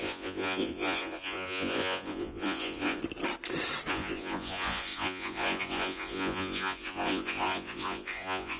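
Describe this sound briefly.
Close-miked eating.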